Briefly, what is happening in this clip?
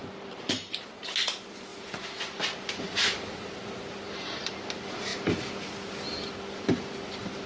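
Spring-loaded desoldering pump (solder sucker) being fired and re-cocked while desoldering joints on a circuit board.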